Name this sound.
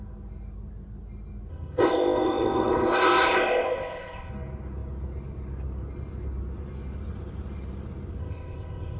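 train horn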